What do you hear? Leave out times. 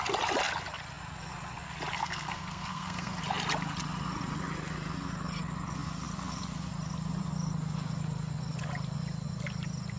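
Hands splashing and groping in shallow muddy water, with sloshing and dribbling and a few sharper splashes.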